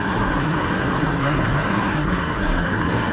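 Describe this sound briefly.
Motor vehicle engine running steadily, its pitch drifting slightly up and down.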